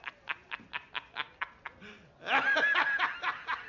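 A man laughing in quick, staccato bursts, about five 'ha' pulses a second, with a louder, drawn-out stretch of laughter about midway through.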